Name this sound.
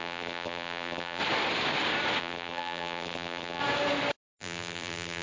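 rain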